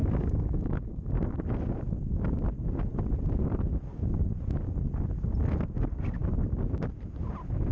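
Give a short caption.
A horse cantering on a grass track: hoofbeats thud again and again under loud wind rush and buffeting on the microphone.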